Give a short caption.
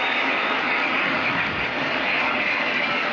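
Jet engine noise from a Boeing KC-767 tanker and two Eurofighter Typhoons flying past together in formation.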